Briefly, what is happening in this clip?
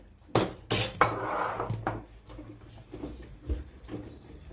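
Kitchen dishes and cutlery clattering.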